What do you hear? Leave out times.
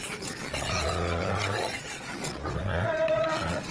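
A steel knife blade being sharpened by hand on a natural whetstone: repeated scraping strokes of steel on stone.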